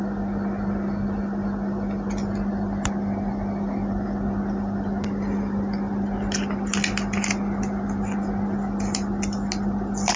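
A steady low hum throughout, with light clicks and rustles of a paper packaging tray and its plastic parts being handled, in two short spells: about two-thirds of the way in and near the end.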